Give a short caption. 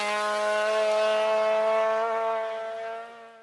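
Rally car engine running hard at high revs, its pitch stepping down a few times.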